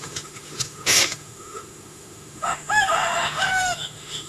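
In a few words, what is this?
rooster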